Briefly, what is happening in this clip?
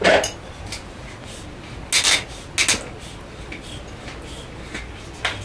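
A few scattered short clicks and knocks of objects being handled, as the screw cap of a glass oil bottle is twisted open.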